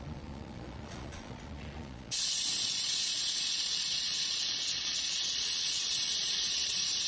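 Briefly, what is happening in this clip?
Handheld fiber laser welder welding 3 mm aluminum.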